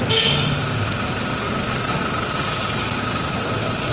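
Steady low hum of street traffic, with a brief rustle near the start.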